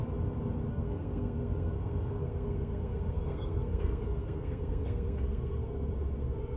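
Inside a Scania L94UA articulated bus on the move: the rear engine runs at a steady low rumble, with road noise and a few faint light rattles from the cabin.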